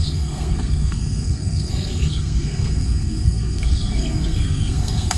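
Riverside ambience: insects trilling steadily at a high pitch, with a few faint short bird chirps and a low steady rumble underneath.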